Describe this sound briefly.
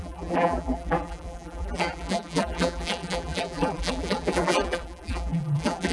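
A deck of oracle cards being shuffled by hand.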